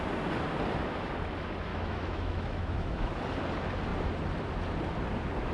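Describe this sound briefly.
Small sea waves washing in over sand and rocks.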